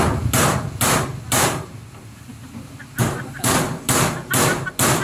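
A series of loud, evenly spaced knocking blows, about two a second. Four come first, then a pause of about a second and a half, then a run of six.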